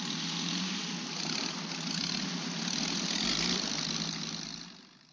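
Light propeller plane's piston engine droning steadily in flight, with rushing wind, fading away near the end.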